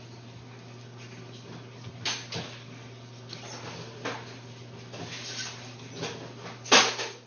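Raw ground meat being patted and slapped between the hands while it is shaped, a string of short wet slaps, the loudest about six and a half seconds in, over a steady low hum.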